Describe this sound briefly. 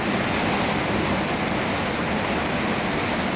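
Steady rain falling on leafy trees, an even hiss that holds at one level without let-up.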